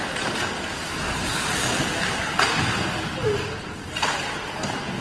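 Ice hockey rink ambience during play: a steady wash of noise with faint voices, and two sharp knocks about a second and a half apart near the middle.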